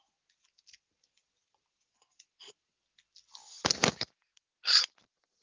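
Handling noises at a desk: a few faint ticks, then a short loud cluster of knocks about three and a half seconds in, and a brief hissy burst about a second later.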